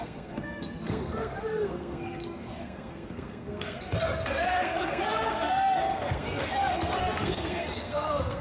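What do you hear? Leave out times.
Basketball dribbled on a wooden gym floor during live play, amid overlapping voices of spectators and players calling out, all echoing in a large gym.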